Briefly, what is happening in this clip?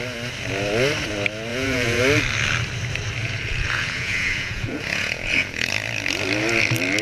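Dirt bike engine heard from the bike's onboard camera, its pitch climbing and dropping again and again as the rider works the throttle and changes gear on a motocross track.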